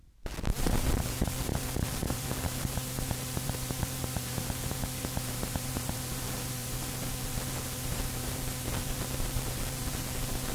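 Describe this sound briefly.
Static hiss over a steady electrical hum.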